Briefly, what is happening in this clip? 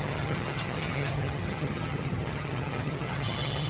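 Several farm tractors, Mahindra and Massey Ferguson, driving past in a column, their diesel engines running together as a steady, loud, mostly low-pitched engine noise.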